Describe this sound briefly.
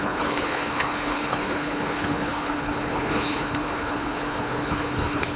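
Diced pork belly with shrimp paste sizzling steadily in a stainless steel pan as it is stir-fried until the meat firms up. A metal spoon clinks and scrapes against the pan a few times, over a steady low hum.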